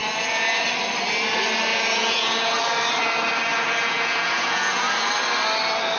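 Several ROK Senior racing karts' two-stroke engines running together on track, their high-pitched notes overlapping and drifting slightly in pitch.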